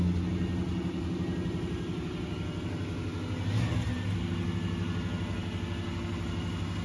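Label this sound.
car engine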